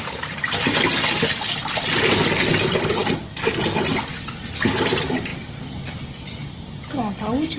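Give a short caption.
Laundry being rinsed by hand in a laundry tub under a running tap: water running and splashing as wet clothes are sloshed and squeezed, in irregular surges.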